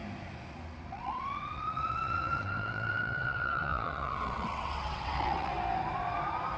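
Fire engine siren on a 2019 Spartan Metro Star pumper sounding a wail as the truck pulls away: it winds up about half a second in, falls slowly over several seconds, then winds up again and holds high near the end. The truck's engine rumbles low beneath it.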